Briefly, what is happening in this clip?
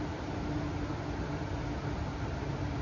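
Cabin noise of a moving Tangara electric suburban train heard inside the carriage: a steady rumble of wheels on rail.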